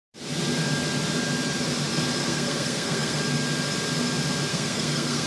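Steady drone of power-cable production machinery in a factory hall: a low hum with thin, steady high-pitched whines over it, cutting in abruptly just under half a second in.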